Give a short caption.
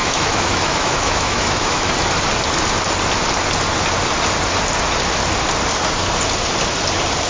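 Heavy rain falling steadily on a garden and a wooden deck, an even hiss with scattered sharp ticks of close drops.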